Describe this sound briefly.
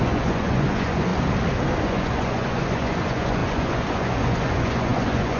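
Steady rain with deep rolling thunder rumbling several times over it.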